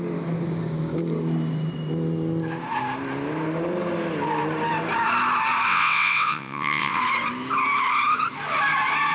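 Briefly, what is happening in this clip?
Ford Focus RS Mk1's turbocharged 2.0-litre four-cylinder engine driven hard around tight turns.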